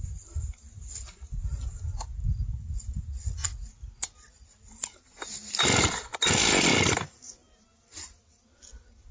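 Stihl MS311 59cc two-stroke chainsaw's starter cord pulled twice in quick succession, about five and a half and six and a half seconds in, the engine turning over without catching. Before the pulls, a few light clicks and handling sounds.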